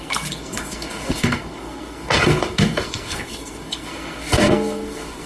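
Water splashing and dripping as raw chicken drumsticks are lifted by hand out of a bowl of washing water, with a few short knocks; the loudest, about four and a half seconds in, rings briefly.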